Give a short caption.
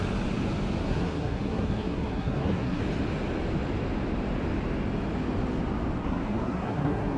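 Busy city road traffic heard while riding alongside it: a steady rush of vehicles and tyres with heavy wind noise on the microphone.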